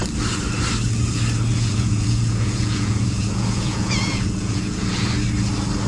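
A boat motor runs with a steady low hum. A bird calls briefly about three and a half seconds in.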